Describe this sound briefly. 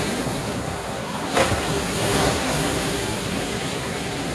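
Surf breaking and washing on the beach, with wind buffeting the microphone.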